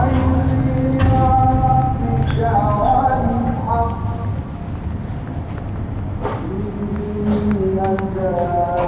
Tehran, Masjed, Iran - Singing of a Prayer
استان تهران, ایران